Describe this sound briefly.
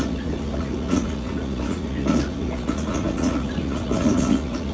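Aquarium water trickling and bubbling, with small irregular drips and splashes over a steady low hum.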